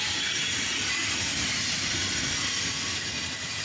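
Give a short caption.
Loaded double-stack intermodal well cars rolling slowly past on jointed track, a steady rolling rumble and rattle of wheels on rail.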